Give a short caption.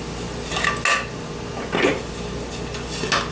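About half a dozen irregular light clicks and knocks.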